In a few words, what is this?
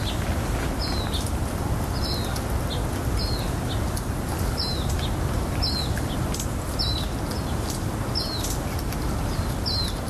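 river otter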